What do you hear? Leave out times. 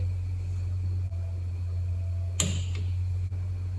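Click-type torque wrench clicking as crankcase cover bolts reach the set torque of 17 ft-lbs: three sharp clicks.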